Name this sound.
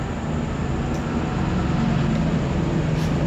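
machine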